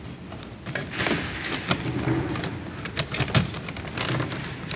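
Light clicks and rustles of hands handling cables and plastic parts inside a ceiling-cassette air-conditioner unit, scattered and uneven, with the sharpest clicks past the middle.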